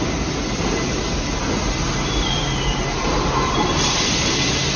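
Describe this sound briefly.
R46 subway train standing at the platform: a steady low rumble and hum.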